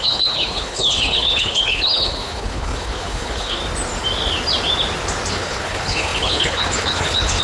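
Small songbirds singing: scattered warbling chirps, then a quick run of short repeated high notes, about five a second, near the end. Beneath them runs a steady low rumble of outdoor background noise.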